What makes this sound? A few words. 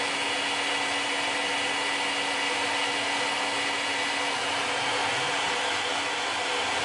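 CNC mill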